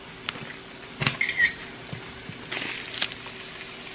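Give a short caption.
Eggs frying quietly in a pan with a faint sizzle, over a low steady hum. A few sharp clicks and knocks of kitchen utensils come through.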